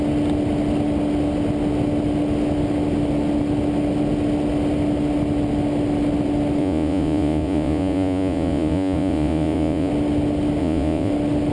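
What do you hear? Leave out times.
Weight-shift microlight trike's engine and propeller droning steadily at a constant pitch in cruising flight, loud and unchanging throughout.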